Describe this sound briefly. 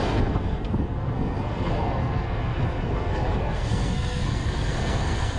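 Steady wind rush and road noise on a handlebar-mounted camera as a road bike rides through town traffic, with car and truck engines close by.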